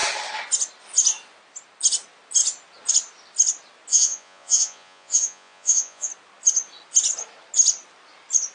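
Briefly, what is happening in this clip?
House sparrows chirping.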